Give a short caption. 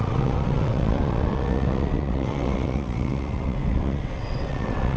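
Kawasaki Ninja 300's parallel-twin engine running under way, mixed with wind and tyre noise on the wet road.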